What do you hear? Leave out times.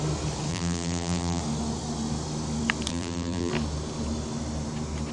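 Steady low mechanical hum holding a few constant low tones over a throbbing rumble.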